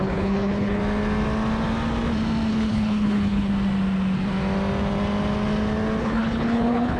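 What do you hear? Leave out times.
Suzuki GSX-S1000's inline-four engine accelerating hard.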